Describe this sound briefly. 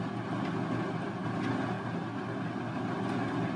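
A steady low hum with an even level, with a few faint ticks over it.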